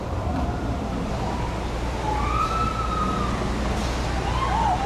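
Distant wavering shrieks of people, one long cry about halfway through and several rising and falling near the end, over a steady low rumble.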